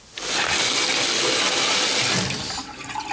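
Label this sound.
water tap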